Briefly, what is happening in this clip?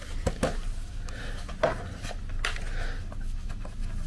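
The hard plastic casing of a Hoover Jovis Cyclean handheld vacuum being handled at its seam.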